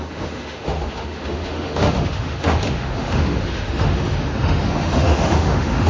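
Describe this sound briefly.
Wooden roller coaster train rolling along the track into the station: a low wheel rumble that grows louder.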